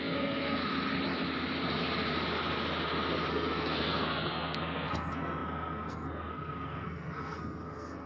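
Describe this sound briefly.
Heavy construction machinery, such as an excavator's diesel engine, running steadily with a low hum and a thin steady whine.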